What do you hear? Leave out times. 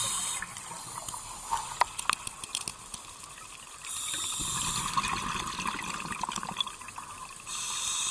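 Water rushing and splashing around a moving rigid inflatable boat, with louder surges of splash now and then.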